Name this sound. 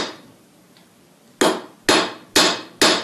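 hammer on anvil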